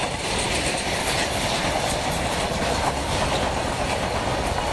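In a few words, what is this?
freight train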